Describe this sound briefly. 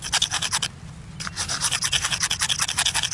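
Swiss Army knife blade scraping quickly along a magnesium fire-starter bar, shaving off magnesium flakes for a fire. It comes in two runs of rapid strokes.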